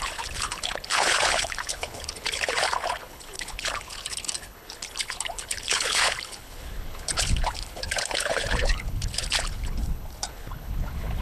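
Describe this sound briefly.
A cooking pot being rinsed in the shallows of a loch: water sloshing, trickling and splashing in irregular strokes, with some wind rumble on the microphone.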